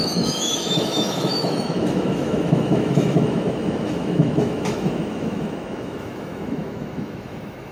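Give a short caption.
R68A subway train braking to a stop alongside the platform.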